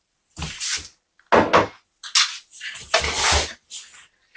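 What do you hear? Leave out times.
Two young kittens scuffling and play-fighting on fleece bedding: irregular soft rustles and light thumps.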